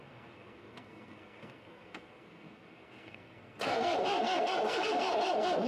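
Starter motor cranking the MGB GT's four-cylinder B-series engine from cold with the choke on, starting suddenly about four seconds in. The pitch rises and falls with each compression, about three or four times a second, slow cranking on a battery that is a little low.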